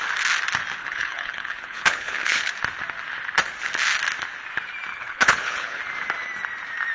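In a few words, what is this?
fireworks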